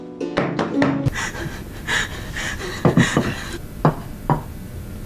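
A plucked guitar phrase cuts off about a second in. Then come on-set foley sounds of objects handled on a desk: soft paper rustling and several sharp knocks and taps.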